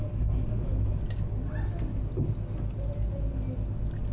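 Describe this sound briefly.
Wooden spoon scooping saucy meat-and-vegetable stew from a metal baking tray onto a plate: soft wet squelching with three light knocks.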